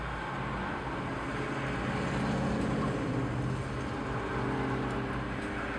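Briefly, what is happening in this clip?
A nursing mother cat purring steadily, a low pulsing rumble.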